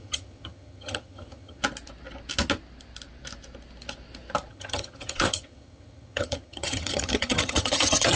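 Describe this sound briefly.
Plastic toy parts and packaging handled by hand: irregular clicks and snaps, with stretches of crinkling and tearing.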